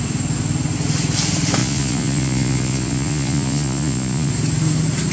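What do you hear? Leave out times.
Steady low motor hum, with a thin, steady high-pitched tone above it.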